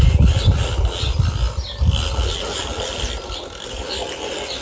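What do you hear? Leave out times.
Small garden birds chirping throughout.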